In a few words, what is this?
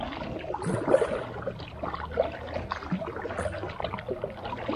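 water splashing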